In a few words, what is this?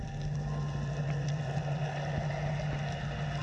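boat engine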